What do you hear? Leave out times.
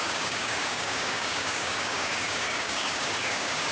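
Waterfall, its falling water rushing steadily with no change in strength.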